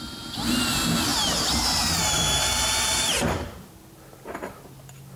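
FLEX 24V cordless hammer drill driver whining under load as it drives a long 7-inch screw into pressure-treated lumber, its pitch sagging a little as the screw bites. It stops abruptly about three and a half seconds in, with a quick falling spin-down.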